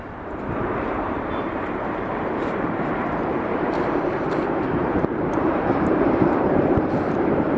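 Jet noise from a McDonnell Douglas MD-80-series airliner with rear-mounted engines, passing low overhead on final approach with its gear down. The sound rises sharply about half a second in, then holds steady and grows slowly louder.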